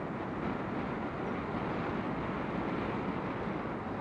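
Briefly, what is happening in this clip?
Steady outdoor road and traffic noise that swells and fades as vehicles pass.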